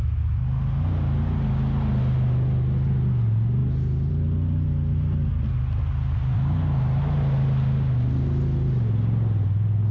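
Honda Talon 1000R side-by-side's parallel-twin engine running on the trail, its pitch dipping briefly a few times as the throttle eases. A louder rushing noise swells over it twice.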